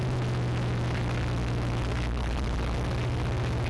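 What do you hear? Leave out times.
Piper Super Cub's piston engine and propeller, heard loud from inside the cabin as a steady, unbroken drone in level cruise flight.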